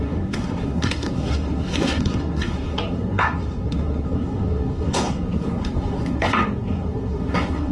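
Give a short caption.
A knife clicking and knocking against a pan as pats of butter are cut off the stick and dropped in: scattered sharp knocks over a steady low hum.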